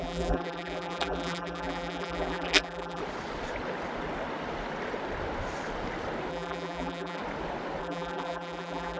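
Mountain stream water rushing steadily. Two sharp clicks about a second and a half apart, about a second in, the second one louder.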